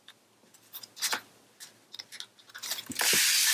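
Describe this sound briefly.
Paper and cardstock rustling and sliding across a cutting mat as a scrapbook page is handled and turned over.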